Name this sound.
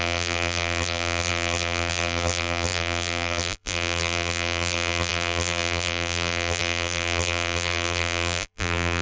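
water pump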